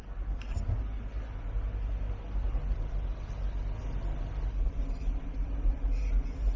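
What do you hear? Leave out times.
Steady road rumble inside a moving car driving at road speed, with a few faint clicks.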